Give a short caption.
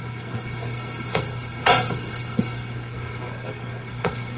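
A miniature knife cutting a small piece of vegetable on a tiny wooden cutting board: about six sharp, irregular taps of the blade against the board.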